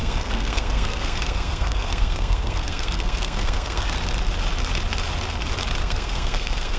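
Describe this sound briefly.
Heavy rain hitting the windshield and roof of a 2010 Toyota Camry at highway speed, heard from inside the cabin, over steady tyre noise on wet pavement and a deep, continuous road rumble.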